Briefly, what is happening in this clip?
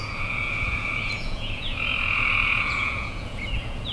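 A chorus of tree frogs calling.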